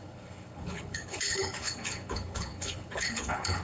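Metal spoon tapping and clinking against a stainless steel kadai while stirring raw vegetables, faint light clicks coming irregularly, several a second.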